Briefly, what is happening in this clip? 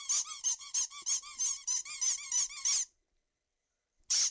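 Green rubber squeak toys squeezed rapidly in both hands, giving loud, high, wavering squeals.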